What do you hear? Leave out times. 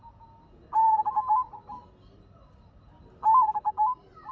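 Zebra dove (perkutut) cooing.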